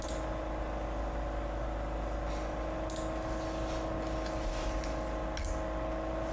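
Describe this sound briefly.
Typing on a computer keyboard: a few scattered key clicks.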